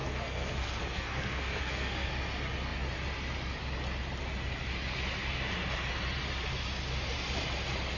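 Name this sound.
waves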